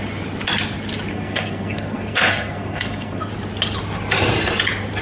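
Close-miked eating of seafood in butter sauce: soft wet chewing and mouth smacks, with a handful of short sharp clicks scattered through.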